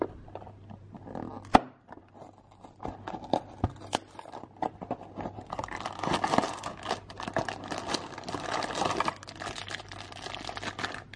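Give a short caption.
A cardboard toy box being torn open and clear plastic bags crinkling as miniature toy pieces are unwrapped, in several bursts with quieter pauses between.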